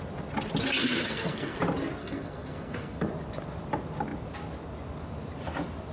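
Windshield washer fluid gushing out of the reservoir as the old washer pump is yanked from its rubber grommet, loudest about half a second in. A few small plastic clicks and knocks follow as the pumps are handled.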